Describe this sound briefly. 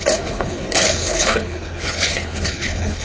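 A cardboard box and a small foam RC plane being handled: rustling of cardboard and foam with a couple of sharp knocks.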